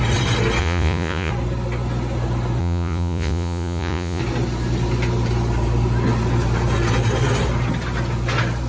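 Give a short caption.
JCB backhoe loader's diesel engine running steadily while its rear bucket breaks up a concrete footpath, with bursts of clattering and knocking from the broken slabs a few times.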